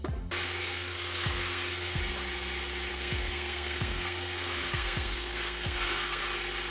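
Belt grinder running with a steady motor tone while a small steel plate is pressed against the abrasive belt, giving a loud, harsh rasping hiss of metal being ground. It starts about half a second in.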